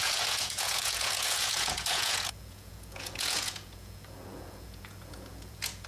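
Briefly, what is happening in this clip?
Kitchen preparation sounds.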